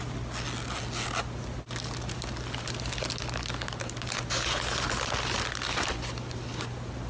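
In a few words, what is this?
plastic bag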